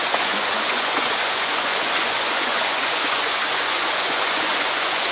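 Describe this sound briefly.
Small river flowing steadily with an even rushing of water. A few light clicks stand out.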